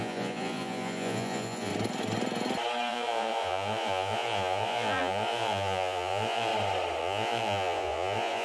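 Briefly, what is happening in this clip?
Stihl chainsaw engine running continuously, its pitch wavering up and down, with a few brief rises in revs.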